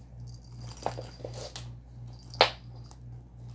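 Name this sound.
collar bell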